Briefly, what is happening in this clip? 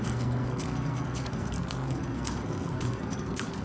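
Keys jangling in irregular little clicks while walking, over a low steady hum.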